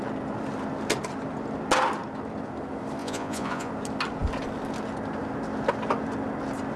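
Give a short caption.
A steady hum holding one pitch, with scattered clicks and rustles of a flight helmet and oxygen mask being pulled on and adjusted in a fighter cockpit.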